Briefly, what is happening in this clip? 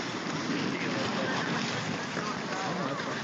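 Wind rushing on the microphone, with distant voices of people on the slope.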